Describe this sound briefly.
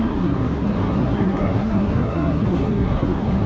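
Steady road noise of a car driving along a motorway: an even mix of tyre and engine noise with no changes.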